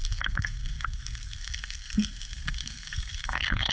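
Muffled underwater sound of sea water over a reef: a low rumble with a few sharp clicks and pops, then a burst of splashing and bubbling near the end as the microphone breaks the surface.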